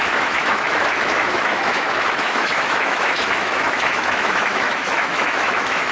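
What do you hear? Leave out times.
Audience applauding steadily.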